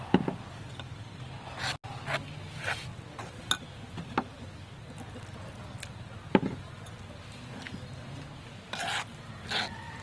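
A metal spoon clinking and scraping in a bowl as water is poured into flour and stirred into a batter, with scattered short knocks. Two sharper thuds, the loudest sounds, come about half a second and about six and a half seconds in.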